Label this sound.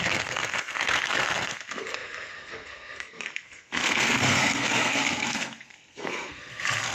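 plastic bag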